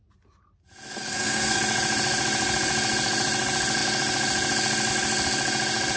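Bench belt sander starting up about half a second in, then running steadily as a piece of antler is held against the belt to shape it.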